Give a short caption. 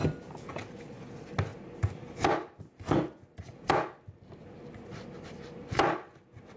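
Large kitchen knife chopping through raw pumpkin and striking the cutting surface.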